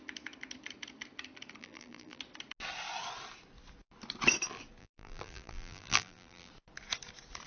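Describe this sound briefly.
Close handling sounds of unboxing: a run of small clicks, taps and paper rustles from a boxed pink wireless keyboard and its USB receiver being pulled from its slot, over a faint steady low hum.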